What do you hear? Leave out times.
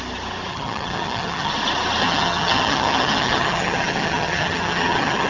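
The wheeled rig carrying the camera rolls along a gravel lane: a steady rolling rumble with a low hum.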